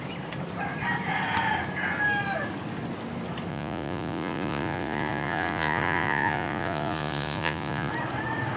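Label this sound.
rooster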